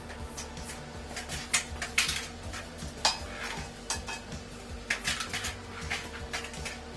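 Irregular clicks and light metallic clatter of hand tools being handled, sharpest about two seconds in, over a faint steady hum.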